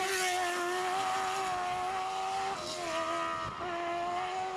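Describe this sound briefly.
Sports prototype race car's engine at high revs, growing louder as it approaches and holding a high steady pitch with two brief dips.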